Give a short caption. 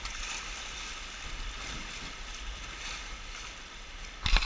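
River rapids rushing past an inflatable raft, a steady hiss of moving whitewater.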